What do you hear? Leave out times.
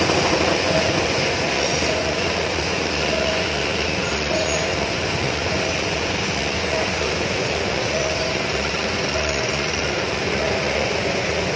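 Passenger train carriages rolling steadily past over a road level crossing with a continuous rumble and clatter.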